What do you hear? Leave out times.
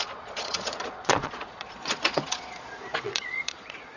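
Door handle and latch of a wooden glazed door clicking and knocking as the door is opened.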